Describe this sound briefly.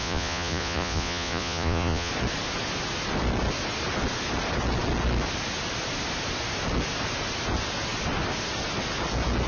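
Loud, steady static-like hiss.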